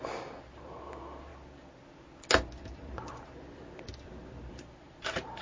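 Nikon D5500 DSLR firing its shutter from an ML-L3 infrared remote, heard as faint sharp clicks: one about two and a half seconds in and a quick pair near the end.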